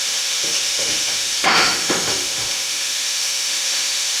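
Skewered meat frying in shallow oil in a pan, a steady sizzle. There are two louder sudden sounds, one just under two seconds in and one near the end.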